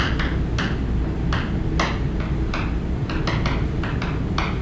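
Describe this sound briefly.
Chalk writing on a blackboard.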